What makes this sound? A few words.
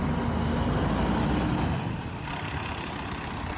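truck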